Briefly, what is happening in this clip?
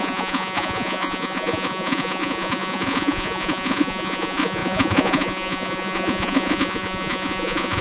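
Band sawmill running, its blade sawing lengthwise through a teak log with a loud, steady mechanical drone.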